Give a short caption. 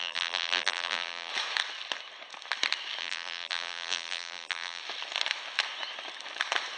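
New Year's Eve fireworks and firecrackers going off all over a city: a dense, irregular crackle of bangs and pops from many directions.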